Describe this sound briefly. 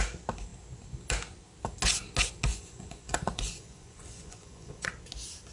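Scattered sharp clicks of a computer mouse and keyboard, about a dozen at irregular spacing.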